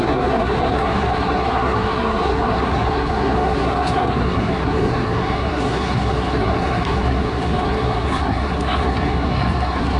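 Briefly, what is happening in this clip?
AirTrain JFK automated people-mover cars running along an elevated guideway.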